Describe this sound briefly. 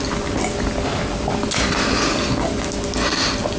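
Someone eating: irregular sharp clinks and scrapes of cutlery on a plate, with chewing, over a faint steady hum.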